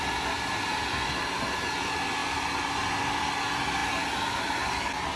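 Handheld hair dryer running steadily, blowing onto a wet dog's fur to dry it: an even, unbroken whoosh of air with a faint steady motor hum.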